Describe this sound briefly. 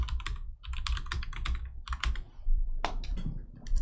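Typing on a computer keyboard: quick runs of keystrokes with short pauses between them.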